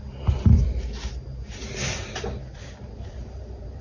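Small handling sounds of folding-knife handle parts and a small screwdriver: a sharp click at the start, a dull knock a little under a second in, then faint rubbing and scraping.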